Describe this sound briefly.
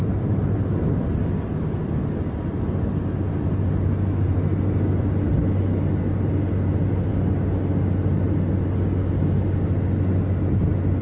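Steady road and wind noise of a taxi travelling at speed on an expressway, heard from inside the cabin: a constant low rumble with a hiss of rushing air over it.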